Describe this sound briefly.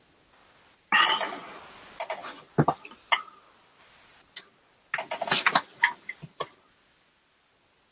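Computer keyboard typing and mouse clicks in short, scattered bursts with pauses between.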